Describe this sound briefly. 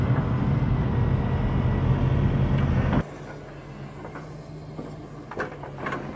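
Wheeled excavator's diesel engine running loudly and steadily.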